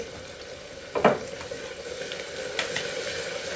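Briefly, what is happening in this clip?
Oil sizzling steadily as sliced onions and whole spices fry in an aluminium pressure cooker on a gas stove, with a few sharp utensil clicks.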